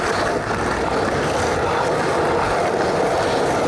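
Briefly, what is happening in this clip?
Steady, close-up rolling noise of skateboard wheels on concrete.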